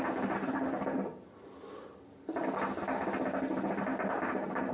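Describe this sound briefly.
Hookah water bowl bubbling as smoke is drawn through the hose.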